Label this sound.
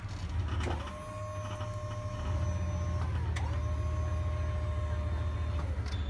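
tow truck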